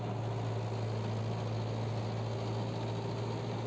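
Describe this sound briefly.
Mahindra Yuvo tractor's diesel engine running steadily under load, pulling a rotavator whose blades churn wet mud.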